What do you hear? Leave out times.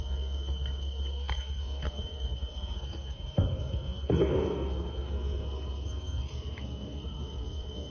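Night chorus of crickets and other insects, a steady high trill at two pitches over a low rumble.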